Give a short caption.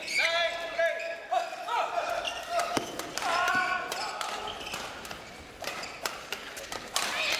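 Players' court shoes squeak and thud on the badminton court floor, with scattered sharp taps.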